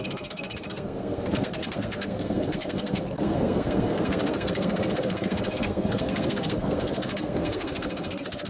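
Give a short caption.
Rapid, steady hammer blows on a steel gauntlet plate held over the edge of an anvil, as the plate is forged and drawn in at the waist.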